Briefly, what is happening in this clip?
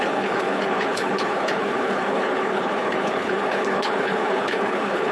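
A screwdriver slowly tightening a worm-drive hose clamp on aluminium flex ducting around an inline fan's collar.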